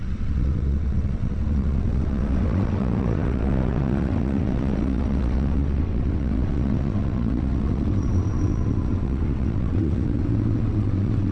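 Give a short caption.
Yamaha FZS600 Fazer's inline-four engine running under a rider at low city speeds, with a steady wind rumble on the camera's built-in microphone.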